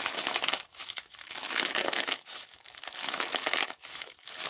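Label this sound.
slime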